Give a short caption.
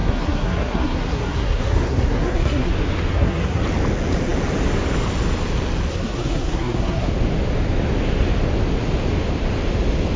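Water rushing over and below a spillway, a steady, loud rush, with a low rumble of wind on the microphone.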